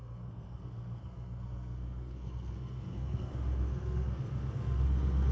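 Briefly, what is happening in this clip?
1999 Dodge Durango's 5.9-litre V8 running through a Flowmaster exhaust as the truck drives up on snow.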